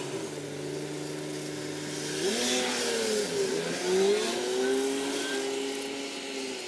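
A vehicle engine going by: a steady hum that climbs in pitch about two seconds in, dips and climbs again, with a brief rush of noise at its loudest, then fades away near the end.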